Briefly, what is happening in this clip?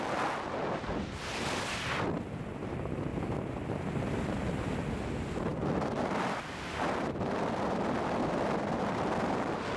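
Loud, gusting wind rush buffeting an action camera's microphone during a tandem parachute descent under an open canopy, with a couple of brief lulls.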